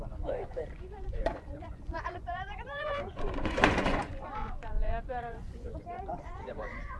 Nallikarin majakka, Oulu, Finland - Ambiance near the lighthouse of Nallikari on a warm summer day
People hanging around, cycling and skating around the lighthouse of Nallikari on the first proper summer weekend of 2020. Zoom H5 with default X/Y module.
24 May 2020, 17:11